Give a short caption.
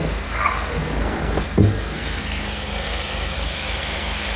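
Carpet extraction wand sucking water out of shag carpet with a steady hiss, broken by several dull knocks spaced unevenly as the wand is worked across the floor in strokes.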